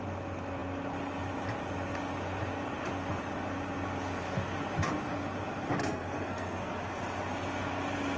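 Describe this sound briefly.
Sany SY215C crawler excavator's diesel engine running under hydraulic load while it digs and swings a bucket of wet clay, its pitch rising and falling as it works. Short knocks and clunks come at times.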